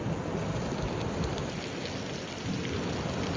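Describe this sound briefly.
Steady rush of a mountain stream running over rocks.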